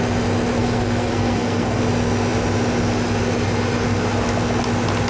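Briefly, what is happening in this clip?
A steady low electrical hum over an even hiss.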